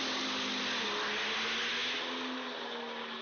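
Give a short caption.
Drag racing vehicle under full power down the strip.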